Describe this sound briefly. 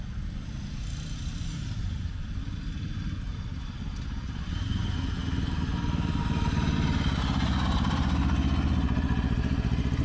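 1965 Honda CL77 305 Scrambler's air-cooled parallel-twin engine running as the motorcycle is ridden around.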